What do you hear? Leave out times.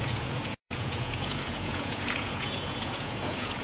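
Chicken curry simmering and frying in a nonstick kadai while it is stirred with a silicone spatula.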